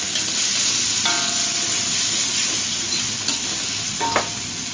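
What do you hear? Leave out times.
Chopped pete beans, green chilli, garlic, spring onion and tomato sizzling in hot margarine in a wok, with the spatula scraping and knocking against the pan again and again. Each knock sets the wok ringing briefly.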